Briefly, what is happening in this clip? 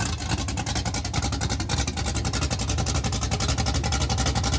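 1976 Chevy Nova drag car's 355 small-block Chevy V8 idling loudly.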